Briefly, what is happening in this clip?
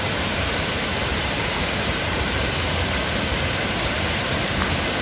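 Sendang Gila waterfall's water pouring down steadily: an even, unbroken rush of noise.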